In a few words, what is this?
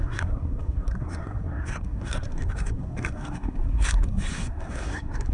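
footsteps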